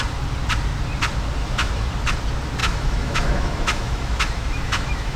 Green Ln, Malton, UK - field irrigation system ...
field irrigation system ... xlr SASS to Zoom H6 ... SASS on back of tractor at the furthest arc of the spray unit before it kicks back and tracks back ...